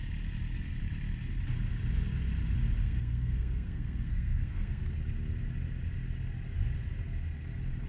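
Onboard sound of a motorcycle being ridden: the engine running under a steady, low rumble of wind and road noise on the bike-mounted microphone.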